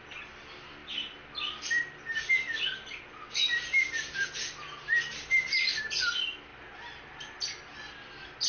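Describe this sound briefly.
Cockatiel singing.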